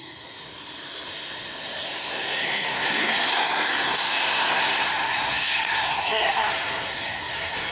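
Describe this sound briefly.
Electric ducted fan of a Freewing JAS-39 Gripen RC jet (80 mm, 12-blade, inrunner brushless motor) spooling up for takeoff.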